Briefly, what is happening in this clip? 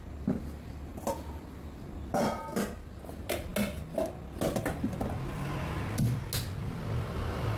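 Kitchenware clattering as it is handled: metal measuring cups, plastic bowls and a stainless steel mixing bowl knocking and clinking together, in many short, irregular clanks.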